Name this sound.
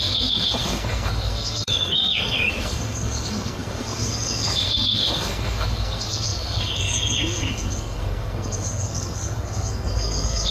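birds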